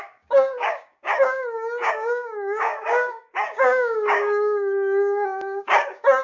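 An Alaskan Malamute and a Siberian husky howling together: a run of short rising-and-falling calls, one long howl starting about three and a half seconds in, then quick yips near the end.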